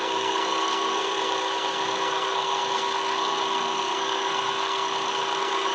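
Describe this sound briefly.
South Bend metal lathe running steadily, its motor and belt drive giving a constant hum made of several steady tones.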